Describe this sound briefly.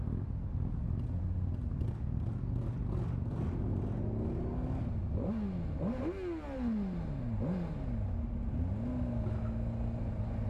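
Sport motorcycle engine on the move.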